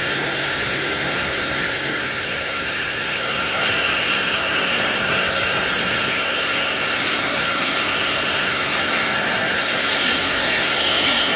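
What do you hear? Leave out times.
Rolls-Royce Spey turbofan engines of a Hawker Siddeley Nimrod running on the ground: a loud, steady jet rush with a high whine.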